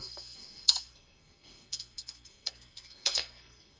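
Typing on a computer keyboard: a short run of irregular keystrokes. There is a sharp key press about a second in, a quick cluster of lighter ones around two seconds, and a heavier press just after three seconds.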